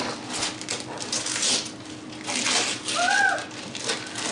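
Wrapping paper being torn and ripped off a present in repeated rough bursts, with a brief high child's vocal sound about three seconds in.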